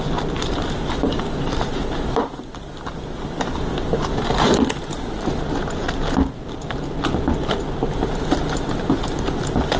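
A small zippered cloth pouch being handled and closed over a plastic case: rustling, with a few sharp clicks and knocks and light jingling of its metal clip.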